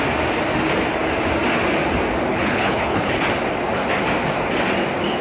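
An underground train running, heard from inside the carriage: a steady rumble and rattle, with wheel clicks over the rail joints about once a second.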